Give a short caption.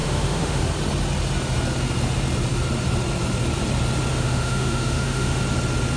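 Airboat's automotive engine and propeller running steadily with a loud, even drone.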